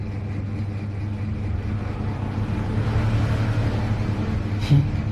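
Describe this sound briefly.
Cordless hair clipper's motor running with a steady hum.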